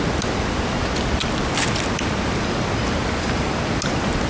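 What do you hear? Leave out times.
Eating sounds from grilled fish: about half a dozen sharp mouth clicks and smacks, spread unevenly, as the fish is chewed and picked apart by hand, over a steady background hiss.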